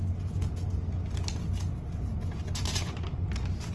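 Folded paper sheets rustling as they are unfolded and handled, with a few short crackles, the loudest about two and a half seconds in.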